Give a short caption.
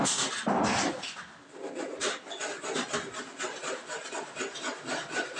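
Hand work on the top of a galvanized steel stud.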